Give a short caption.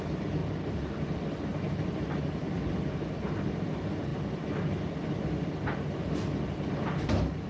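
Indesit IDC8T3 condenser tumble dryer running: a steady low rumble from the turning drum.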